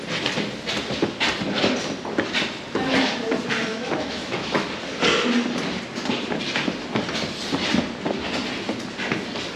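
Footsteps of several people going down a stairwell, a quick, irregular clatter of shoes on the steps.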